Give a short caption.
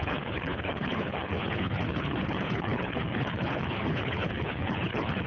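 Steady wind rushing over the microphone of a camera riding on a 2002 Suzuki TL1000R, with the bike's V-twin engine running underneath at cruising speed.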